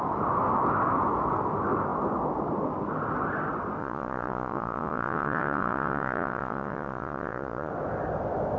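Steady, muffled rush from a DJI Phantom 1 quadcopter's propellers and motors, with wind, picked up by the GoPro it carries. It swells and eases every few seconds.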